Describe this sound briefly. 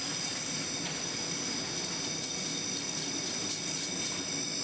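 MEM AFB 99 automatic can flanger/beader combination machine and its can conveyor running, a continuous metallic clatter of tinplate cans under a steady high-pitched whine.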